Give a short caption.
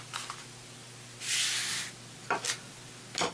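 Scattered light taps and clicks of hands handling a paper scrapbook page and small items on a cutting mat.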